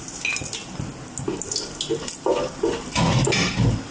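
Whole spices sizzling and crackling in hot oil in an aluminium pot, with a wooden spatula scraping and knocking against the pot bottom as they are stirred, loudest about three seconds in.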